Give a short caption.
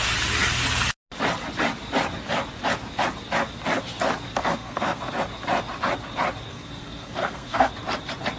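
Hands scrubbing a wet, soapy golden retriever's fur in a tub.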